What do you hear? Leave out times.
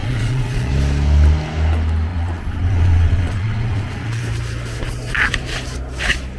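A motor vehicle's engine running close by.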